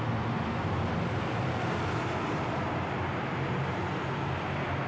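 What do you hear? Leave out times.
Steady traffic noise in a road tunnel: a constant loud rush of passing cars with a low engine hum underneath.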